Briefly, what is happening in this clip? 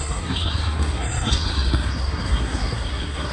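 Outdoor street ambience: a steady low rumble with small birds chirping in the trees.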